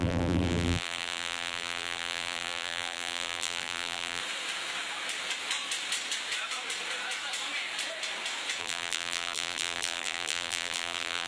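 Boondi batter sizzling as it drips through a perforated ladle into hot oil: a steady frying hiss. From about halfway, a run of light rhythmic clicks, about three a second, rides on the hiss.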